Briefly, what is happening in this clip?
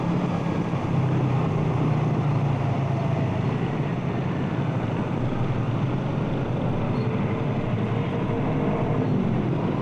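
Suzuki Satria F150 fuel-injected single-cylinder engine running steadily as the motorcycle rides at low speed through city traffic, heard from the rider's seat with road and wind noise.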